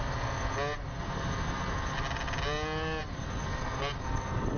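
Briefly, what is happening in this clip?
Two-stroke moped engine running under way, with wind rushing on the microphone. Its pitch rises and falls briefly a few times.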